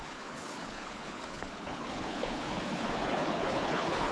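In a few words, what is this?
stream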